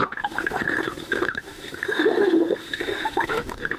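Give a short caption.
Sea water heard through a submerged camera's microphone: muffled swishing and gurgling that comes and goes in irregular surges as the camera moves through shallow water.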